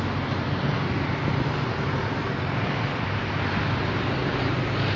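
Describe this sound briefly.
Steady road traffic noise: vehicles running by on a nearby road, a low hum of engines under a constant hiss.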